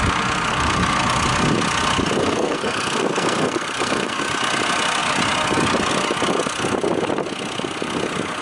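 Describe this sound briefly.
Farm tractor engine running steadily while it carries a loaded front-end bucket.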